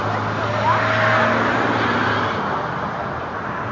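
A fire-rescue truck's engine passing, a low steady rumble that fades about two and a half seconds in, with a crowd's voices mixed in.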